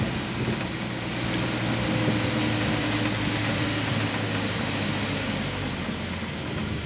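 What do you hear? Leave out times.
Engine and road noise of a moving road vehicle, heard from inside it: a steady running drone with road rumble.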